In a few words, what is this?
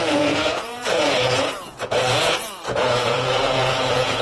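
immersion blender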